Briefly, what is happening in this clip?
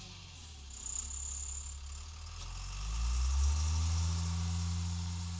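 International rear-loader garbage truck's diesel engine running steadily at raised speed to drive the hydraulics while the cart tipper dumps a cart and the New Way packer blade compacts the load.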